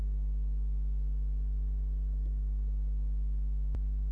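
Steady low electrical mains hum with a few fixed overtones. A single faint click about three and a half seconds in.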